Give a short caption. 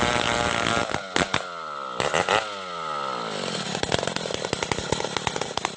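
Stihl 070 two-stroke chainsaw running at high revs, ripping a log lengthwise into planks, its pitch wavering under load.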